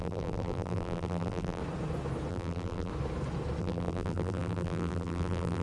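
Diesel engine of a small crawler bulldozer running steadily under load as it pushes dirt, a continuous low drone.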